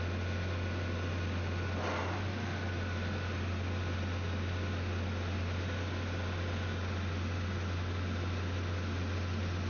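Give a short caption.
Heavy lifting machinery running steadily, a loud low hum with a thin high whine over it, while a hydraulic orange peel grab hung from a crane closes its tines.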